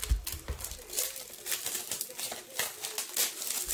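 Plastic shrink wrap on sealed trading-card boxes crinkling and rustling as the boxes are handled, with scattered light clicks and one sharp click about three and a half seconds in.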